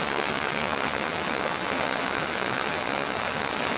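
Fast-moving mountain creek rushing and tumbling over rocks in a steady, loud roar of whitewater.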